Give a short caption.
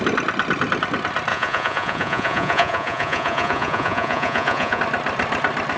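Two-wheel walking tractor's single-cylinder diesel engine running steadily with a fast, even firing beat while pulling a trailer loaded with rice sacks.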